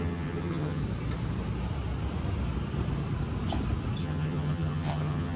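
Track-measuring train passing over a level crossing: a steady rumble with a few sharp clicks scattered through it.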